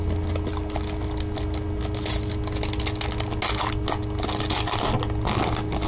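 Foil trading-card pack wrapper crinkling and crackling in the hands as it is torn open, starting about one and a half seconds in, with a couple of sharp cracks, over a steady low electrical hum.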